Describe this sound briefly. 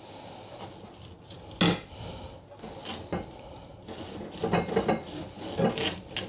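Carving knife sawing through a roast leg of lamb held with a carving fork on a china plate: steady scraping strokes.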